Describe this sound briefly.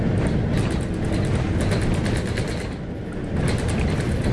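Scania K280UB bus under way, heard from inside the cabin: its 9.3-litre five-cylinder Scania DC9 diesel running, its note rising and falling as the bus speeds up and slows, with body panels and fittings rattling throughout.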